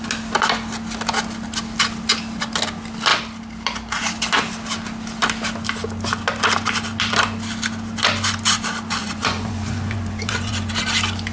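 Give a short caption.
Small hand tools clicking, tapping and scraping on a Samsung Galaxy Note 4's casing and internal parts as it is taken apart, in irregular sharp clicks with quieter gaps between them, over a steady low hum.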